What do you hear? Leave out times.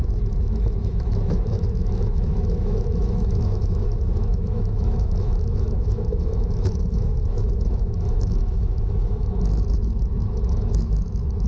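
Wind rushing over a GoPro's microphone on a road bike at racing speed, a steady loud rumble with road and bike noise underneath and a few sharp clicks.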